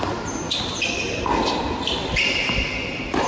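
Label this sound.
tennis ball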